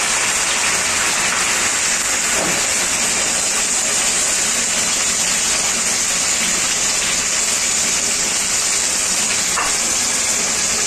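Steady sizzling of sausage and potato cubes frying in a pan on a gas burner, with a couple of faint clicks near the end.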